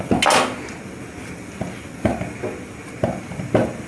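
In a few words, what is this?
dough handling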